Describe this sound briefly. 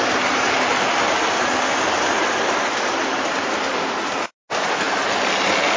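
Model railway trains running on the track: a steady rattle of small wheels over rail joints.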